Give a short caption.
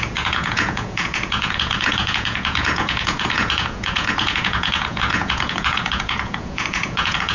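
GEON F1-8K mechanical keyboard with a polycarbonate bottom case and 'Samsin jjajang' black linear switches being typed on fast, keys bottoming out with a high-pitched clack. Runs of rapid keystrokes are broken by a few brief pauses.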